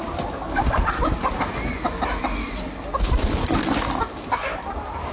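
A flock of Rhode Island Red and black hens clucking and crooning, with short rising-and-falling calls. About two and a half seconds in there is a louder burst of rustling and thumps.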